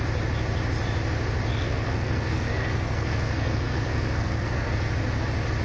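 Diesel engine of a stationary passenger train running at idle, a steady low throb.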